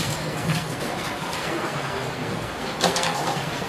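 Rustling and handling noises as papers and a table microphone are moved, picked up through the microphone over a steady low hum of room or PA noise, with a short louder rustle about three seconds in.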